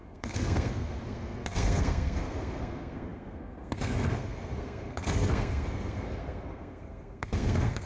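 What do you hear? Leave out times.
Aerial fireworks bursting overhead.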